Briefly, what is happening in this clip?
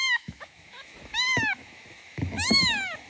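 Newborn tabby kitten mewing repeatedly.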